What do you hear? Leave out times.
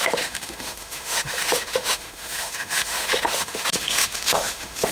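Knives shredding crisp cabbage heads on round wooden chopping boards: irregular quick crunching cuts and knocks of the blades on the wood, several knives going at once.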